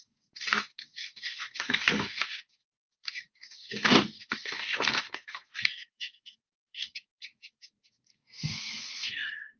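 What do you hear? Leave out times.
Sheets of cardstock and patterned paper being handled and slid over a cutting mat: short scattered rustles and light taps with quiet gaps between.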